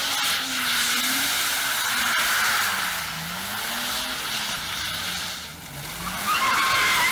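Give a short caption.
BMW Z3 2.8's straight-six engine revving up and down over and over while its rear tyres squeal and skid on wet tarmac in a drift.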